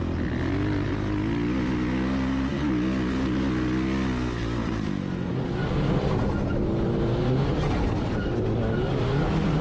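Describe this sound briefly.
Dirt bike engine revving up and down under throttle, its pitch rising and falling again and again.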